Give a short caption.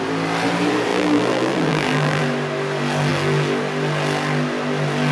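Monster truck's supercharged V8 engine revving hard.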